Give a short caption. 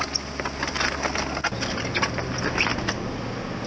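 Paper cement bags being torn open and emptied into a concrete mixer bucket, with a dense, irregular crackle and rustle of paper, over the steady hum of a running engine.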